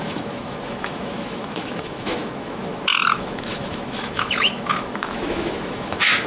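A caique scrabbling and rubbing itself in a damp towel, giving short scratchy bursts and a few sharp clicks. The loudest bursts come about halfway through and near the end.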